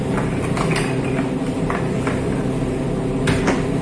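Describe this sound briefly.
A plastic toy motorcycle and its cardboard box insert being handled on a wooden desk.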